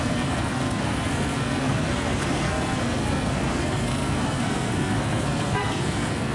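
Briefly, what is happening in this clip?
Steady road-traffic noise from motorcycles idling close by at a level crossing.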